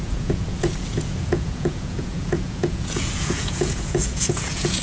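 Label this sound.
tapping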